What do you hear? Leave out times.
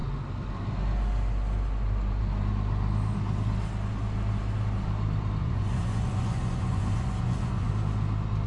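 John Deere 6930 tractor's six-cylinder diesel engine running steadily under load while pulling a Väderstad Cultus cultivator.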